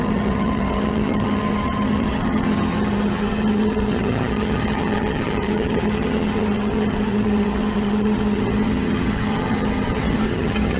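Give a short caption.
Citroën AX Sport's four-cylinder engine heard from inside the cabin, running hard at high revs.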